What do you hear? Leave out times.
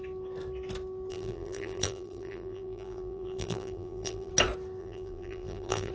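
Scattered metal clicks and taps of pliers and valve parts as the valves and valve springs are refitted in a side-valve lawnmower engine.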